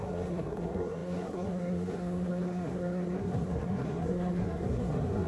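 Small boat's outboard motor running steadily at speed, one even engine note throughout, with hull spray and wind rushing over the microphone.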